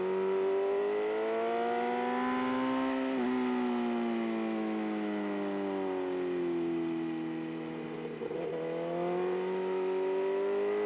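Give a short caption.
BMW S1000RR's inline-four engine under way, its revs climbing under acceleration and falling off again in long repeated waves, with a few abrupt breaks in pitch.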